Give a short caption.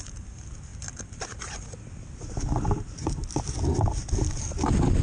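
Scattered rustles and knocks of swim fins and wetsuit gear being handled close to the camera.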